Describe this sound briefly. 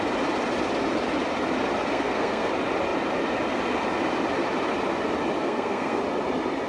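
The steam locomotive Tornado, a Peppercorn A1 Pacific, runs through the station non-stop with a long rake of coaches.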